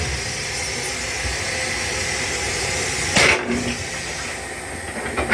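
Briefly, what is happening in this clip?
Steady hiss and rumble of a Long Island Rail Road M3 railcar, heard inside its small steel restroom.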